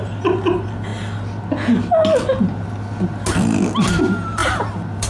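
People laughing, with short bits of voice and a few sharp taps or knocks scattered through, over a steady low hum.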